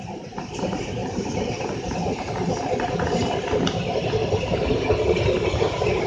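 Shay geared steam locomotive moving slowly past, its geared drive clattering while steam hisses from the open cylinder cocks, growing louder as it comes closer.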